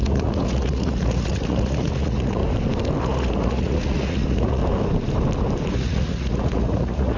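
Strong, gusty thunderstorm wind blasting the phone's microphone with a loud, steady low rumble, over the hiss and patter of a heavy downpour.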